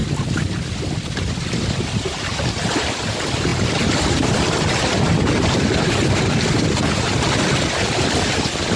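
Small sea waves washing in and splashing against shoreline boulders, growing louder about three and a half seconds in, with wind buffeting the microphone.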